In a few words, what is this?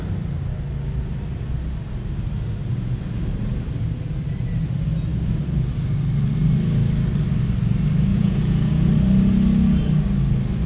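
rumble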